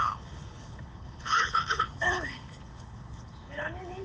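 A child's high-pitched squeal, falling in pitch, right at the start, then two short bursts of high giggling about one and a half and two and a quarter seconds in.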